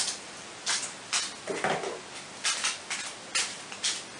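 A string of sharp, irregular clicks and knocks from kitchen things being handled, with a duller knock about one and a half seconds in.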